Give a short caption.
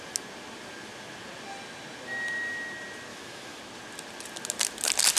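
Plastic ice-cream wrapper crinkling as it is handled and torn open.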